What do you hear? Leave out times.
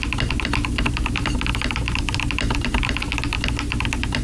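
Continuous, rapid typing on a Rama Works Kara mechanical keyboard with KTT Peach linear switches and C3 stabilizers, both lubed with Krytox 205g0, and PBT keycaps, built with no case dampener: a dense, steady stream of keystroke clacks. Viewers found the sound a little hollow.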